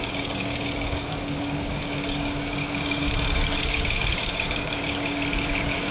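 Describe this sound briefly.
An engine idling steadily.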